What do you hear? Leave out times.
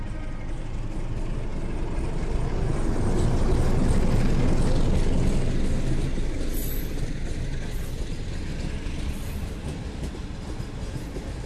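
Romanian CFR class 060-DA diesel-electric locomotive pulling a passenger train out of a station.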